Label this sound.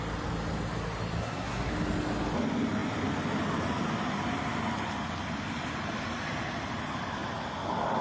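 car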